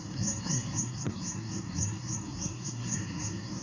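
A small bird calling a fast run of high, repeated chirps, about four a second, that stops shortly before the end. A single sharp click a little over a second in is the loudest sound.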